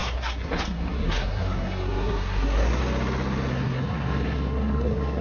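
Skid steer's diesel engine running, with a few sharp knocks in the first second; nearly three seconds in the engine speeds up and then holds steady at the higher speed.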